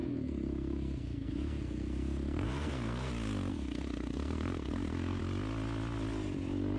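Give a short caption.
Yamaha Raptor 700 quad's single-cylinder four-stroke engine running under load while ridden, its pitch rising and falling again and again as the throttle is opened and closed, over a steady rush of noise.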